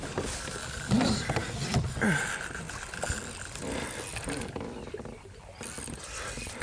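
Knocks and handling noise on a fishing kayak as a fish takes the trolled lure and the bent rod is grabbed, with two short falling exclamations from the angler.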